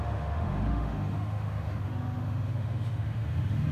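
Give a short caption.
Honda Civic 1.5L turbocharged four-cylinder with a muffler delete idling through its dual exhaust, with a couple of small swells of throttle as the car creeps in reverse.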